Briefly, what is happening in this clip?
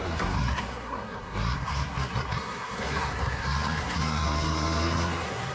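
Kubota tractor's diesel engine working under load as its front blade pushes against a hard termite mound, its pitch rising and falling as the engine is worked.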